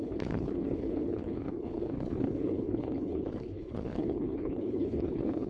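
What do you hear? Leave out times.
Steady road vehicle driving noise, an even engine and road rumble with no change in speed.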